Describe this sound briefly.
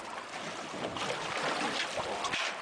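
Wind on the microphone and sea against a small fishing boat's hull, with scattered sharp splashes and knocks as a tope shark is landed alongside.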